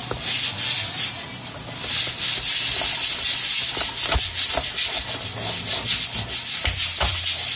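Cleaver cutting through cooked crab shell and legs on a wooden cutting board: crackling, crunching scrapes from about one and a half seconds in, broken by a few heavier knocks of the blade against the board, the loudest two near the end.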